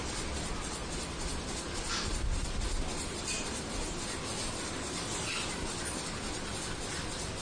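Crayon scribbling back and forth on paper held on a clipboard, a steady scratchy rubbing, with a louder low bump about two and a half seconds in.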